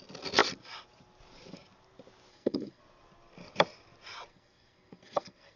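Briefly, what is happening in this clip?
Food-preparation handling sounds: a string of separate knocks, taps and clinks as vegetables, dishes and a knife meet wooden surfaces.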